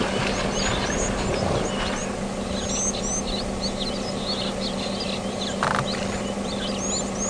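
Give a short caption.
Small birds chirping throughout over a steady low hum.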